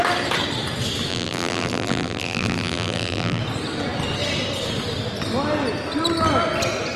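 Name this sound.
basketball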